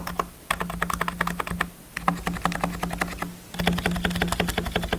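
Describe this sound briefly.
Typing on a NIZ x87 tenkeyless keyboard with electro-capacitive (Topre-style) switches.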